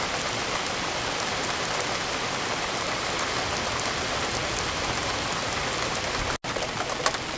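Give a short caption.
Added rain sound track: steady falling rain, an even hiss with faint scattered drop ticks.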